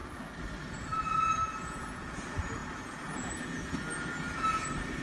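Tata SE 1613 timber lorry's diesel engine running faintly as the loaded truck comes down a dirt slope, with a short high-pitched squeal about a second in and a few fainter ones later.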